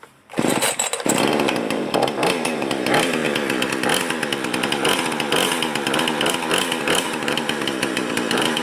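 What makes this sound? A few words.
chainsaw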